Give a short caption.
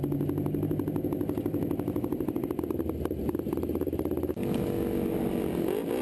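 Kawasaki Ninja 250R's parallel-twin engine running loud through a K&N filter and a DanMoto XG-1 exhaust that is basically straight piped, riding at road speed.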